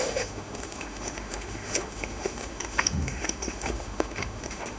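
A person biting into a boiled khinkali dumpling and chewing it: a bite right at the start, then steady chewing with many small mouth clicks.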